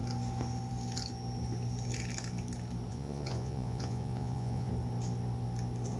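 A steady low hum runs throughout, with a few faint, scattered clicks and taps.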